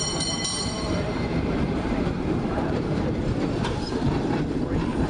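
San Francisco cable car rolling past on its rails with a steady low rumble, and a high metallic ringing during the first second.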